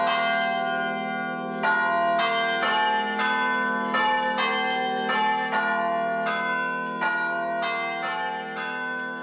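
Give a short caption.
Church carillon bells played by hand from a bar of pull-handles wired up to the bells, ringing out a tune.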